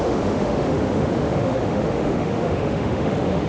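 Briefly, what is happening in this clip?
Sea surf breaking on a sandy beach: a steady rush of waves that swells a few times as bigger breakers come in.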